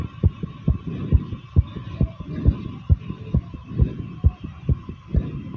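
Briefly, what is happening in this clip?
A person's fast heartbeat picked up close by a phone microphone.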